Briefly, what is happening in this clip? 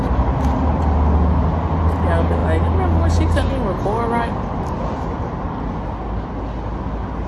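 Low rumble of a vehicle engine running nearby over steady traffic noise.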